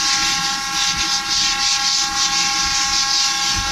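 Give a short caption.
Cloth rubbing wax polish over the metal bed and fence of a surface planer.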